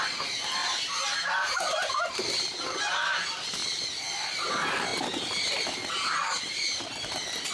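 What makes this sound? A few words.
goose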